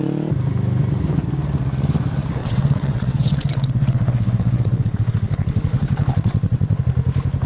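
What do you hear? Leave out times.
Polaris RZR RS1's parallel-twin engine running steadily at low revs while crawling down a rock ledge, with a few knocks of tyres and chassis on rock.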